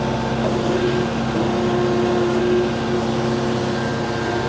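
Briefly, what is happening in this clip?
John Deere 4066R compact tractor's diesel engine running steadily while the tractor drives and works its loader grapple, with a steady higher whine over the engine note.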